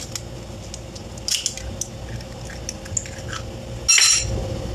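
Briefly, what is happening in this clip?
Eggs cracked against a wooden bowl and dropped into a grated pumpkin mixture, with light clinks of a fork.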